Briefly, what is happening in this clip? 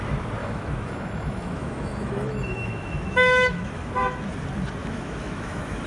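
Street traffic with car horns.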